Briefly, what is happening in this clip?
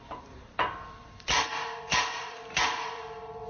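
A hammer striking the steel steering knuckle (spindle) of an Acura MDX to shock the tie rod end's tapered stud loose. There is a light tap.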